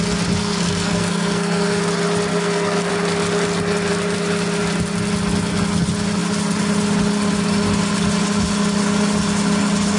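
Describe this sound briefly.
Two-jar commercial double blender with a heavy-duty copper-wound motor running, both jars blending falsa berries into juice: a loud, steady motor hum with a whirring wash over it.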